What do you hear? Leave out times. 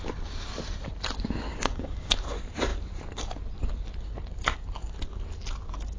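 Close-miked eating of a soft, flaky-topped cake-like bread.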